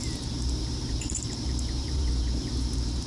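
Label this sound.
room noise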